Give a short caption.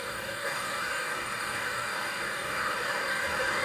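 Vacuum pump running steadily with a hiss of air as it draws a vacuum on an underground heating oil tank for a tightness test.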